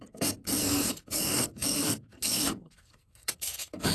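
DeWalt 20V cordless drill running in short trigger bursts, about five in the first three seconds and two more near the end, drilling out the factory spot welds in the steel cab door post of a 1953 Chevy truck.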